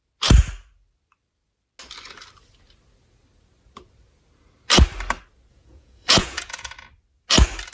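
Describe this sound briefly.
S&T ST316 G36 airsoft electric gun with its stock M100 spring firing single shots through a chronograph, each a sharp crack of the gearbox cycling. Two shots come first.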